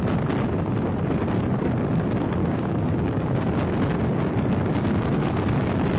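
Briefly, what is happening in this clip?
Wind buffeting the microphone of a moving motorcycle, mixed with its engine and road noise, while riding at speed.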